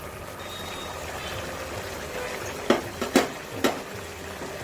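Spinach and mutton simmering in a pot in the water the spinach has released, a steady wet bubbling. A few sharp knocks about three seconds in, from the wooden spoon against the pot.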